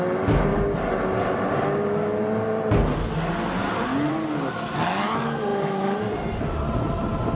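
Ferrari F40 GT's twin-turbo V8 revving up and down under low-speed manoeuvring, with sudden louder throttle openings about a half and two and a half seconds in and short rising-and-falling blips of the revs toward the middle.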